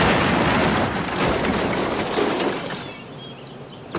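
A sudden loud blast as part of a house is blown apart, followed by the noise of debris coming down, fading away over about three seconds.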